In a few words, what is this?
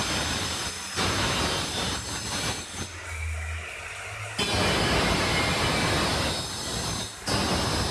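tile cutter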